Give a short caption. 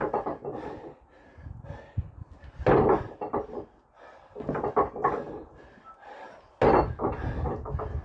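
Box jumps onto a stack of paving slabs.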